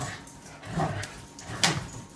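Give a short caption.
A German shepherd puppy and a Labrador growling and scuffling in a tug of war over a plush toy, in short, uneven bursts.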